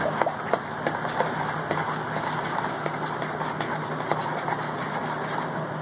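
A spoon stirring a thin water-and-powder slime mixture fast in a plastic mixing bowl, with quick, irregular light clicks and scrapes of the spoon against the bowl. Under it runs a steady background hum.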